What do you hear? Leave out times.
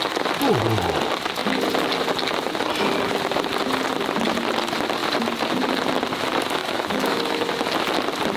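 Heavy rain falling steadily, an even hiss of drops.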